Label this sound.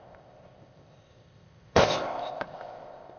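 pistol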